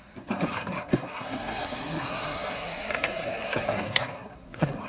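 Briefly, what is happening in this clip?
Battery-powered ride-on toy Mercedes ML63 AMG driving over grass and a concrete path.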